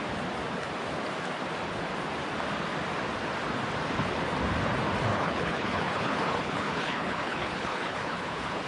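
Small surf waves washing up on a sandy beach: a steady, even hiss of water.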